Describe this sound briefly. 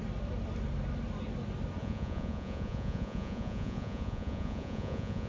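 Steady low drone of a harbour ferry's engines while it is underway, with a constant hum and no change in pace.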